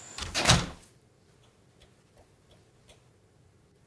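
A door thudding shut about half a second in, a single heavy knock with a deep low end, followed by quiet room tone with a few faint clicks.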